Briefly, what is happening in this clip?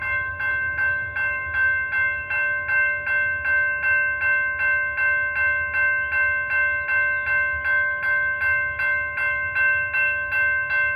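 Railroad crossing signal bell ringing with rapid, even strikes and a steady metallic ring. The crossing is activated with no train present, a signal malfunction.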